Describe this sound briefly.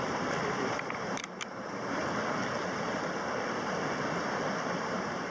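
Steady rushing of shallow river rapids.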